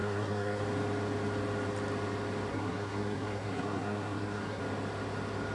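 A boatyard travel lift's engine and hydraulic winches running, lowering a sailboat in its slings into the water: a steady mechanical hum.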